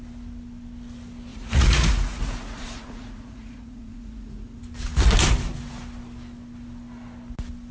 cortina de baño abriendo y cerrando
Cortina de baño vieja.